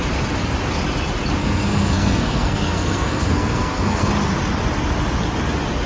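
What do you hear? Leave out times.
Busy city street: steady traffic rumble with people talking nearby.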